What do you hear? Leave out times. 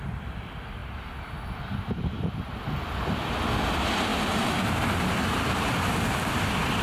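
N700 series Shinkansen train approaching and passing at speed.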